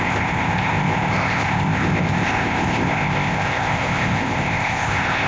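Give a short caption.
Tyne and Wear Metro train running along the line, heard from inside the carriage: a steady noise of wheels on rails and running gear.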